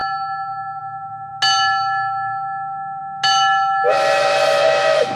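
A small bronze bell struck three times by its clapper, pulled on a rope, each strike about two seconds after the last and left ringing to fade. About four seconds in, a short hissing whistle blast sounds over the ringing.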